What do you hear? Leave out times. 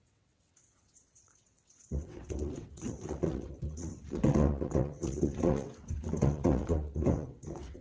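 Salted eggplant slices being tossed by hand in a stainless steel bowl.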